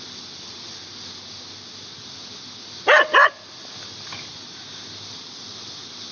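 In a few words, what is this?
dog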